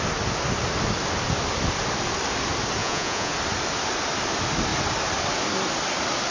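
Canal water pouring over a sloping concrete weir, a steady rushing roar of falling, churning water.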